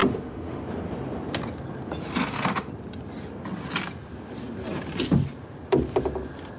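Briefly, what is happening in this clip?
White plastic bags rustling as clothing is stuffed into them and loaded into a car, with several sharp knocks and thumps scattered through.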